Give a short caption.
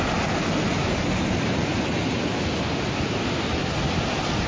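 Gulf of Mexico surf: small waves breaking and washing up a sandy beach in a steady rush.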